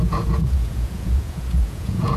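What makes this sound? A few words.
leaves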